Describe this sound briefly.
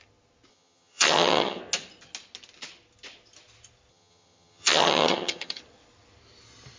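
Pistol shots, about nine in all, each with a short echoing tail.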